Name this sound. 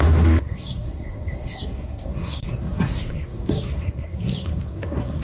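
bird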